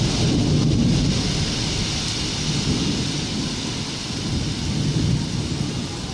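Rain falling with low rolling thunder, fading slowly out.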